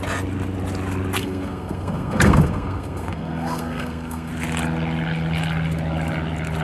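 Rear hatch of a Jeep slammed shut once, a single loud bang about two seconds in, after a couple of fainter clicks of the latch and glass being handled. A steady low hum runs underneath.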